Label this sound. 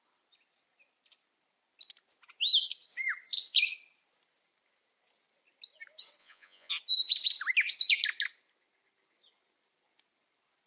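bird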